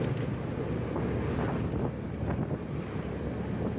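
Steady wind rush on the microphone of a moving motorcycle, with its engine and tyre noise on the road running underneath.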